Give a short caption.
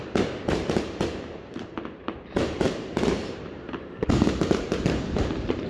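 Fireworks bursting overhead in a rapid run of bangs and crackles, coming in several loud flurries with short lulls between them.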